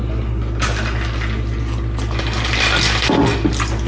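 Eating sounds from a fried fish sandwich: quiet chewing with a short patch of crackly crunching about three seconds in, over a steady low hum. Near the end, tableware knocks sharply on the table, loudly and once.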